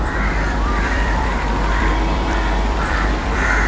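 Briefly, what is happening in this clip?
Crows cawing again and again over a steady low rumble.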